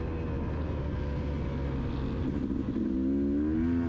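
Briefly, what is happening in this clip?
Yamaha YZ250 two-stroke dirt bike engine heard from the rider's seat while riding. Its pitch rises and falls over and over with the throttle.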